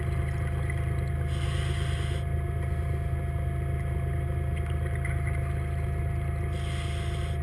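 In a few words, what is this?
underwater scooter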